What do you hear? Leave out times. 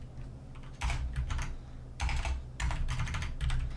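Typing on a computer keyboard: several quick runs of keystrokes separated by short pauses, as code is entered.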